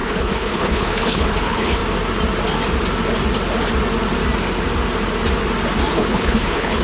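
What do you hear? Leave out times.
Steady buzzing of many honey bees flying around the hive boxes, over a steady low throb.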